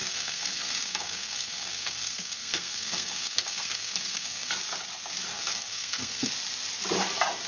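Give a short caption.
Sliced onions sizzling steadily in a hot non-stick frying pan. Now and then wooden chopsticks stir them, scraping and clattering against the pan.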